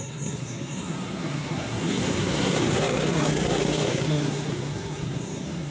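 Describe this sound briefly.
A motor vehicle passing by.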